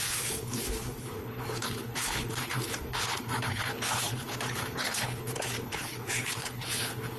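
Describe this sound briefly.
Sheets of paper rustling and crackling as they are handled.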